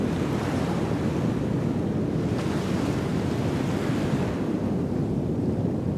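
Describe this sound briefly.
Ocean surf.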